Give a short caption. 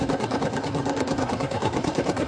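Brother PE800 embroidery machine stitching out a patch: the needle's rapid, even strokes over a steady motor hum.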